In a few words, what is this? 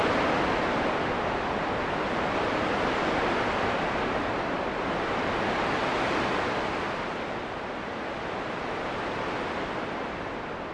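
wind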